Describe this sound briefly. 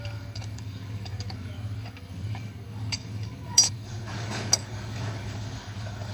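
Metal clicks and clinks as the cap and die are fitted and screwed onto a hand-cranked cast-metal noodle press.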